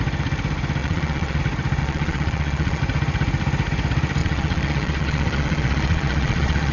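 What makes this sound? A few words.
vehicle engine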